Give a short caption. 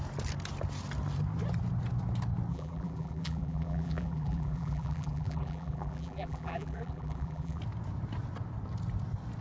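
Footsteps on a concrete sidewalk and small clicks and jingles of a dog's leash and collar during a leashed walk, many short clicks scattered throughout over a steady low rumble.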